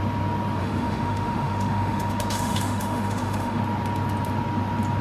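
Steady rushing hiss with a low hum and a thin steady tone, as vegetable oil heats in an aluminium pot on a gas hob. Faint crackles cluster about two to four seconds in.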